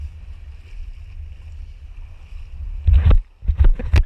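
Wind rumbling on a handheld action camera's microphone over a steady wash of sea water, then from about three seconds in a run of loud knocks and sloshes as the camera is handled while wading through shallow water.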